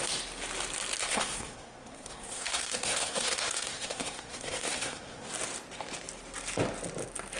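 Plastic wrap and blue painter's tape crinkling in bursts as hands handle and peel back the masking on a freshly painted model truck bed, with one sharp click about six and a half seconds in.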